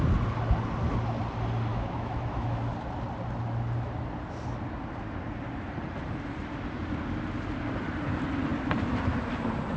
rog Traugutta i Sienkiewicza, Lodz
Traugutta Sienkiewicza Lodz
18 November 2011, 10:05